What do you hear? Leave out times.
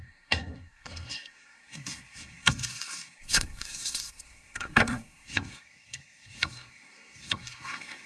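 Kitchen knife tapping and scraping as it stirs food sizzling in a clay tajine base and chops onions on a wooden board, many short clicks and knocks.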